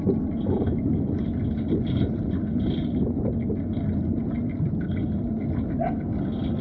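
Steady low rumble of wind buffeting the microphone, with road noise from a bicycle riding along a paved street.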